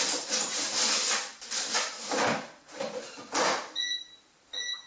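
Clatter of an air fryer basket being handled, then slid home with a sharp clunk about three and a half seconds in. Two short beeps from the air fryer's touch panel follow as it is set.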